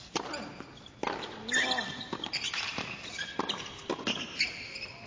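A serve and a fast doubles rally on a hard tennis court: a string of sharp racket-on-ball hits about a second apart, with sneakers squeaking on the court surface between shots.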